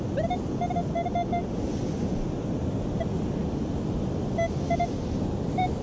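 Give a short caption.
Steady surf and wind noise, with a metal detector sounding quick runs of short beeps in about four bursts as it signals a metal target.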